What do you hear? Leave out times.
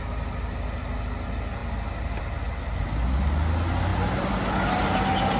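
Heavy construction machine's diesel engine running steadily.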